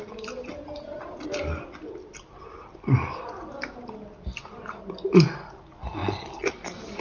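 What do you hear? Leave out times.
Close-up chewing of meat in afang soup eaten by hand, with many sharp, wet mouth clicks and smacks coming irregularly throughout.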